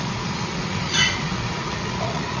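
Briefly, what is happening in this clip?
A metal spatula and spoon clinking against a metal wok.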